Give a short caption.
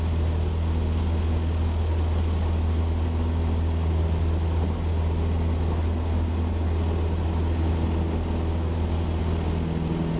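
Cessna 152's four-cylinder Lycoming engine and propeller, heard from inside the cockpit.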